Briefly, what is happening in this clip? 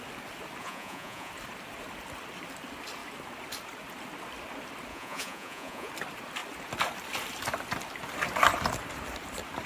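Shallow mountain creek running steadily over rocks.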